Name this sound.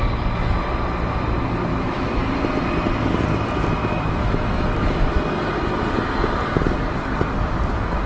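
excavator engine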